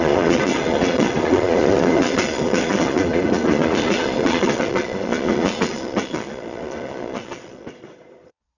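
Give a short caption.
Railway train passing, its wheels clicking over the rail joints.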